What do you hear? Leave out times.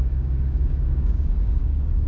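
UAZ Patriot driving along a snow-packed winter road: a steady, low rumble of engine and tyres.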